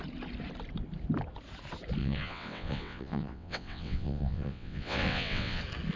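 Small waves lapping and knocking against a fishing boat's hull, with wind on the microphone. A short rush of water a little before five seconds in, as the rod tip is swept through the water at the boatside.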